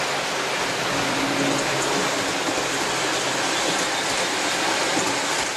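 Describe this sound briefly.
O gauge model train, a Williams brass Pennsylvania Railroad Torpedo steam engine pulling passenger cars, running along the track. Its wheels make a steady, even rolling hiss on the rails, with a faint low hum underneath.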